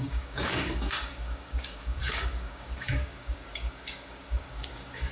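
Scattered light clicks and knocks from a laptop motherboard and its plastic chassis being handled and set in place, about half a dozen sharp taps spread over a few seconds, the strongest in the first half.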